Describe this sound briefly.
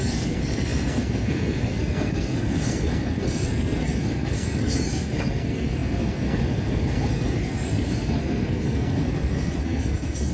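Freight train's hopper wagons rolling past at speed: a steady heavy rumble and clatter of wheels on rail, with high-pitched wheel squeals coming and going.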